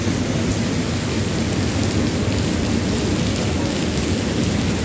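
Steady rain falling, an even hiss with a heavy low rumble underneath.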